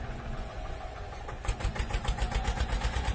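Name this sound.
engine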